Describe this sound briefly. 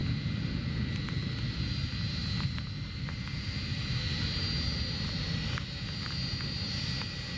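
Boeing 757-200's twin jet engines at taxi power: a steady whine with high tones over a low rumble.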